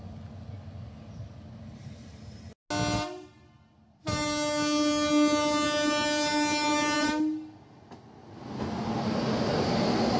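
Indian Railways electric locomotive horn: a short blast, then a long steady blast of about three seconds. Then the steady running noise of the train.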